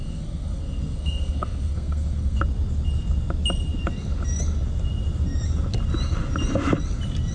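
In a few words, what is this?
road traffic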